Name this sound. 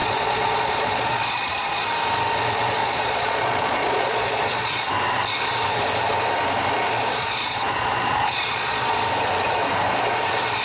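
belt sander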